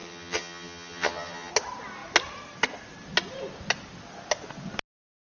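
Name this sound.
water tapping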